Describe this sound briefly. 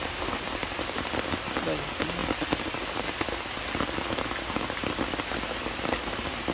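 Heavy rain falling steadily, with many single drops striking close by as short sharp ticks.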